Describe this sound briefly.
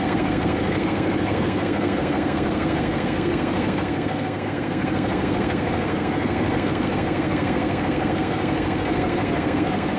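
Sawmill bandsaw machinery running.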